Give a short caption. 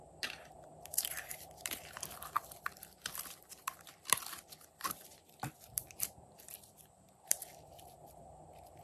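Crackling and clicking as green glitter slime is squeezed out of a clear plastic bottle.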